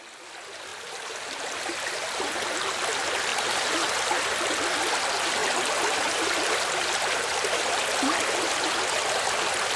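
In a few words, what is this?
stream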